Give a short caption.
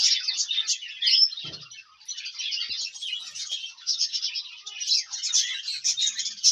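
A flock of small caged birds chirping and twittering continuously, many high-pitched calls overlapping into a dense chatter.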